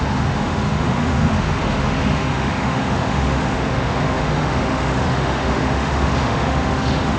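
Steady low rumble of distant traffic, with a few brief, faint bird chirps.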